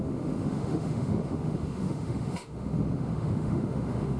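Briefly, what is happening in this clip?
Traffic heard from close behind a heavy truck on a downhill road.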